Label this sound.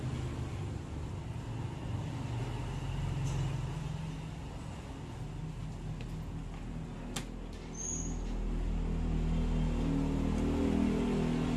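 engine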